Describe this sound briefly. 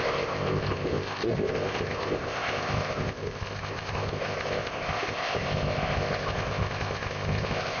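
Heavy machinery engine noise, uneven and rough, at the flooded backhoe loader.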